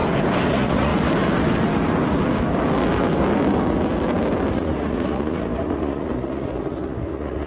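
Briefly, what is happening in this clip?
F-35 Lightning II fighter's single afterburning turbofan engine as the jet makes a slow, gear-down pass.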